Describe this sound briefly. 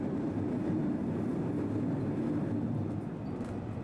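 Electric train running on the rails, heard from just behind the driver's cab window: a steady rumble of wheels and track.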